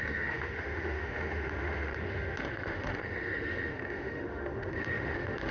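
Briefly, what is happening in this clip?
Riding noise picked up by a bicycle-mounted camera: a steady rumble of wind and tyres on the road, with scattered sharp clicks and knocks.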